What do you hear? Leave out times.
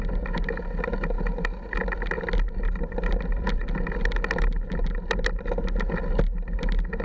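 Dirt bike engine running at low speed over a rough, rocky trail, with frequent sharp knocks and clatter as the wheels and suspension hit rocks.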